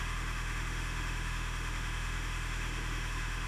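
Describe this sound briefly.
Sailboat's inboard marine diesel engine running just after its first start following repairs.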